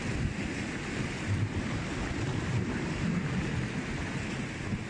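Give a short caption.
Sea waves washing and splashing against shore rocks, a continuous rush of surf, with a low gusty rumble of wind on the microphone.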